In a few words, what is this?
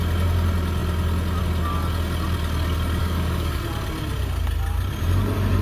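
excavator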